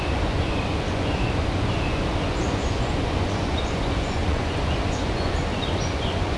hum and noise from inside the the power plant and cooling towers